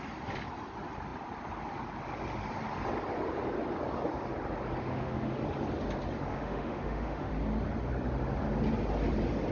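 Hong Kong double-decker tram running along its street tracks, heard from the upper deck with road traffic around it: a steady rumble that grows louder and deeper from about three and a half seconds in.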